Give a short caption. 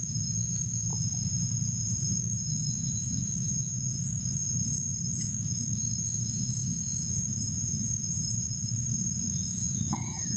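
Night insects trilling steadily at two high pitches over a constant low rumble of background noise, with a few faint knocks.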